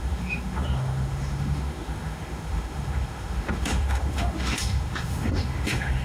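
Footsteps on a paved path coming up to the microphone: a run of sharp, irregular knocks and scuffs starting a little past halfway. Before them there is only a low steady hum and a few faint bird chirps.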